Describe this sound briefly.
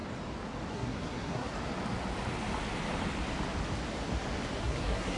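Steady rushing noise of wind on the microphone, slowly growing louder.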